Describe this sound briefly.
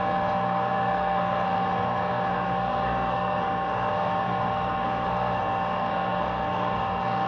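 Small aquarium filter's motor humming steadily, a constant electrical hum with no change in pitch.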